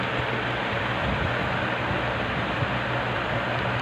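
Steady low mechanical hum with an even hiss over it, unchanging throughout.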